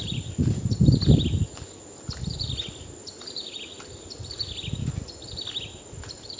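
Steady high-pitched drone of insects such as cicadas or crickets, with a short falling call repeating about once a second. Low muffled thumps come and go underneath, loudest about half a second in.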